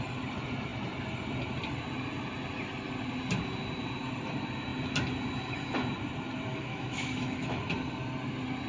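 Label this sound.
crane engine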